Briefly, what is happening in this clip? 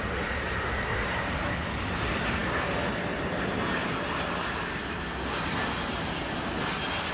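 Boeing 747-400 airliner on final approach, its four turbofan engines making a steady loud rumble with a high whine.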